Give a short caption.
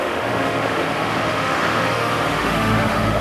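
Deutz-Fahr Agrotron 150 tractor's diesel engine running steadily as the tractor drives slowly past.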